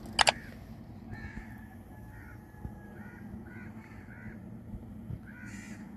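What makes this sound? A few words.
bird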